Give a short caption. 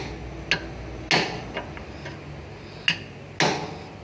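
Ball-peen hammer striking a screwdriver used as a punch against a part on a Nichiyu FBR18 reach truck's differential housing.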